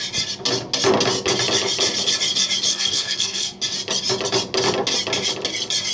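A wire whisk scraping rapidly round an aluminium kadai, stirring thick white sauce as cheddar melts into it on low heat.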